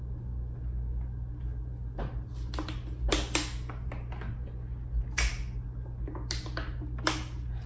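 A thin plastic water bottle crackling and clicking as it is picked up, drunk from and put down: a dozen or so sharp snaps, crowded together in the middle, over a steady low hum.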